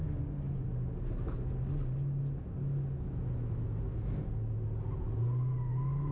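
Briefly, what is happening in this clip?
Honda Civic's swapped B20 VTEC four-cylinder engine heard from inside the cabin, its revs dipping.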